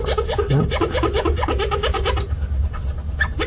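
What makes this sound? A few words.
paper towel rubbing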